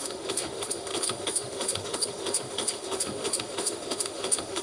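Domestic sewing machine running steadily in zigzag mode during free-motion embroidery: a motor hum under a quick, even ticking of the needle going through the fabric.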